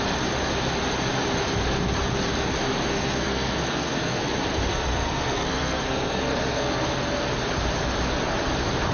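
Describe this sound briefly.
Steady rushing noise of a rainstorm over floodwater, with a low rumble underneath.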